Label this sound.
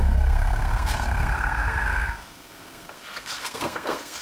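rumble, paper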